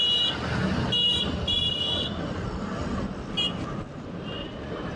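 Vehicle horn honking in traffic: a long high-pitched blast that stops about half a second in, then two short honks, with fainter short toots later. Under it, the steady noise of a moving scooter and road traffic.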